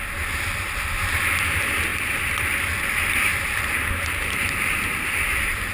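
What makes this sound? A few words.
snow sliding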